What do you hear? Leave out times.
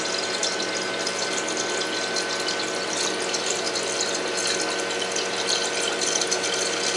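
Saltwater reef aquarium's running water and pump: a steady rush of moving water with a constant hum and a thin whine over it.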